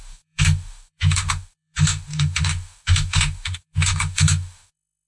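Computer keyboard keystrokes: about six short clusters of quick clicks, stopping shortly before the end.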